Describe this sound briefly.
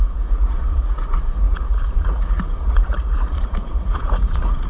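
Whitewater rushing and splashing around the nose of a surfboard being paddled out through broken waves, heard close up with wind and water buffeting the board-mounted camera's microphone.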